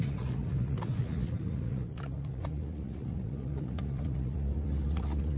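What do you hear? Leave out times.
Steady low hum of refrigerated display cases and their cooling units, with a few light clicks and knocks as cartons are handled.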